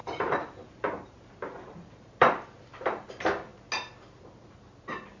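Knives and forks clinking and knocking on china plates during a meal: about a dozen irregular sharp clinks, the loudest about two seconds in.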